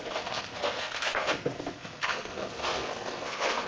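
A half-inflated 260 latex modelling balloon squeaking and rubbing in a run of short squeaks as it is bent and twisted into small loops.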